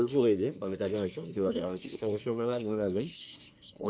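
Pet budgerigars chirping in high, scattered notes behind a man's steady talking.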